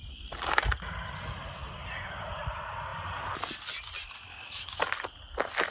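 A trigger spray bottle spritzing waterless car wash onto car paint, in several short bursts near the end, among towel rubbing on the paint and footsteps on gravel.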